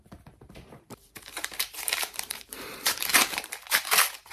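Wrapper of a Match Attax trading-card pack being torn open and crinkled in the hands. It is faint at first and gets loud about a second in.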